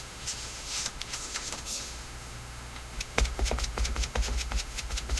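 Quick light tapping, several taps a second, starting about three seconds in: a photopolymer stamp on a clear acrylic block being dabbed onto an ink pad, with soft knocks on the table beneath. Before that, only faint rustling of card being handled.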